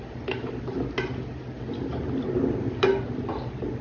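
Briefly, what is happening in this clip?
A wooden spoon stirring uncooked rice in water in a rice-cooker pot.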